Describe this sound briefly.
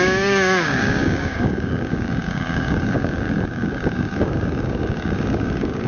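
Small engine of a radio-controlled model boat, run out of the water and revved in short bursts.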